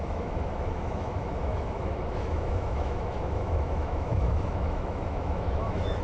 Recording of a train ride made from the inside with the recorded placed directly on the train floor.
Recorded with UNI mics of Tascam DR100mk3
województwo śląskie, Polska, June 2021